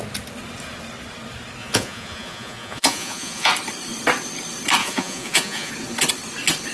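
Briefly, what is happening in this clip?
Chef's knife chopping on a plastic cutting board, cutting garlic, red chili and scallions: a long series of sharp knocks, irregular, with quick runs of strokes.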